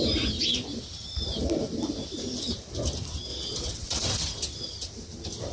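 Domestic pigeon cock cooing softly, a few low repeated coos; the singing marks the bird as a male. A brief sharp rustle about four seconds in.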